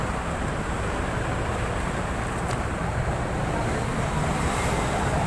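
Steady low rumble of road traffic and running vehicle engines, growing slightly louder near the end.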